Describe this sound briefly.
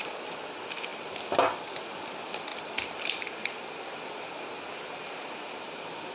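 Plastic carry bag rustling as glass bottles of cooking oil are lifted out and set down on a glass tabletop.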